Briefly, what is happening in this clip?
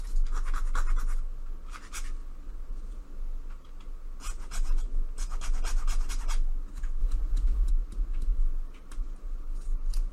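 A metal hand file rasping along the edge of a plastic miniature part, filing a bevel into the joint to remove plastic, in bursts of strokes with short pauses. Later the strokes turn into quick light ticks.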